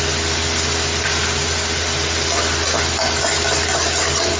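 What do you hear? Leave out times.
Flat metal spatula stirring and scraping masala paste and melting butter in a metal kadai, over sizzling and a steady low hum.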